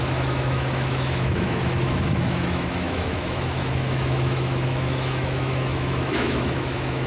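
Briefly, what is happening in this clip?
Steady low hum of workshop machinery running.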